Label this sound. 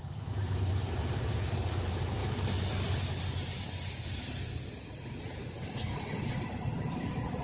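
freight train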